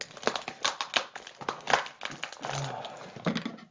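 Plastic packaging crinkling and rustling as a mailer and its plastic wrap are pulled open by hand, in quick crackly bursts that stop shortly before the end.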